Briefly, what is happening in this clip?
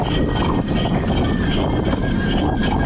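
Steady wind rush on a GoPro's microphone and tyre noise from a cyclocross bike riding fast on wet tarmac.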